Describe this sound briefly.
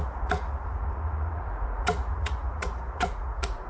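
A run of about a dozen sharp knocks on wood at uneven spacing, each with a short hollow ring, like a log or stake being tapped into place on a wooden shelter frame. A steady low rumble runs underneath.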